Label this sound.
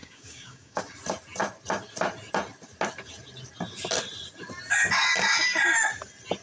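cleaver chopping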